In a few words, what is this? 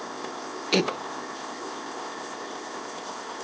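washing machine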